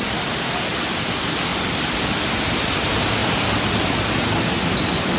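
Steady rushing outdoor noise, with a brief high chirp near the end.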